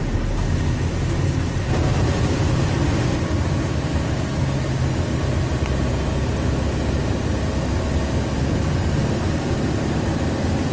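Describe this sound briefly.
Car driving, heard from inside the cabin.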